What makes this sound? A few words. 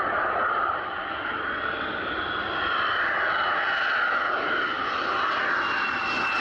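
jet aircraft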